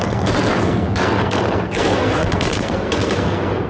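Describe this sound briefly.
Rapid rifle gunfire from several weapons: overlapping bursts and single shots in quick succession, over a low steady hum.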